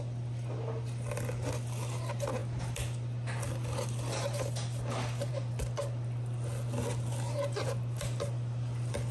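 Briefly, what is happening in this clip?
Scattered clicks, taps and scrapes of kitchen tools as a freshly caught king salmon is worked on, over a steady low hum.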